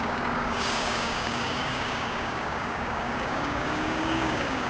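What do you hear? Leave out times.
A bus's engine running steadily.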